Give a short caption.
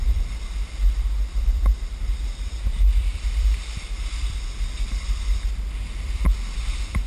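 Skis sliding and turning through wet, slushy spring snow, heard under a heavy, fluctuating wind rumble on the camera's microphone, with a few knocks along the way.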